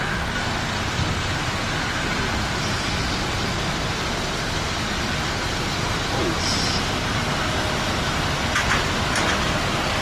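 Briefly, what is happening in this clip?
Jet engines of a Delta Airbus A320-family airliner at takeoff power during its takeoff roll, heard from a distance as a steady, even noise.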